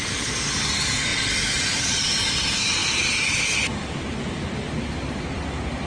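Fire apparatus engines idling: a steady low rumble, with a hiss over it that cuts off abruptly about four seconds in.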